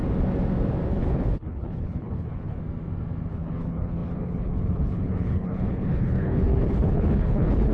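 Yamaha FZ1 inline-four motorcycle engine running at road speed with heavy wind rush on the helmet-mounted camera. The sound changes abruptly about one and a half seconds in, then the engine pitch rises steadily over the last few seconds as the bike accelerates.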